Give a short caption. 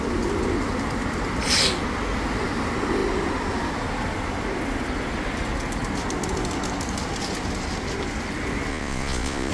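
A large flock of feral pigeons cooing together.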